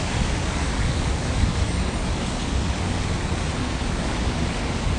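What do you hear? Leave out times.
Steady city traffic noise: cars moving slowly along a slushy, snow-covered road, an even hiss over a low rumble.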